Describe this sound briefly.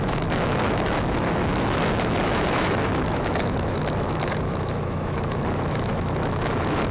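Vehicle engine running steadily while climbing a steep narrow road, its note shifting a few times, with loud wind noise on the mounted camera's microphone.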